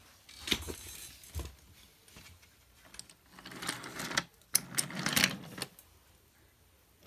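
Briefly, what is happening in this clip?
Small toy train pushed by hand along wooden train track, clicking and rattling in irregular bursts with short pauses between.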